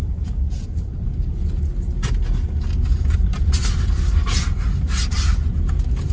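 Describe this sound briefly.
Low, steady rumble of a car driving slowly, heard from inside the cabin.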